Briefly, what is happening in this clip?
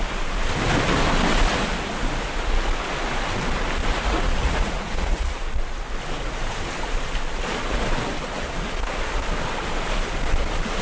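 Sea waves breaking and washing against a rocky shore in a steady surging rush, with wind rumbling on the microphone.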